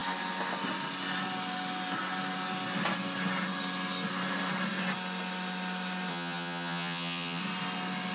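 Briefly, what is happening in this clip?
Yeedi Vac 2 Pro robot vacuum running on a hardwood floor, a steady motor and brush hum with a few constant whining tones.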